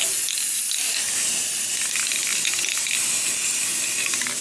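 Aerosol spray-paint can spraying in one long, steady hiss that starts a fraction of half a second in.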